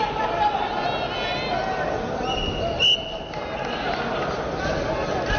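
Voices shouting over an arena crowd. Near the middle, a referee's whistle is blown once for about a second; it is the loudest sound and signals the wrestlers to resume from par terre.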